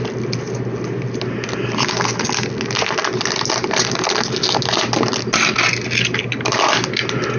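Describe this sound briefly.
Crinkling and tearing of a trading card box's plastic wrapping, with scattered small clicks and handling knocks.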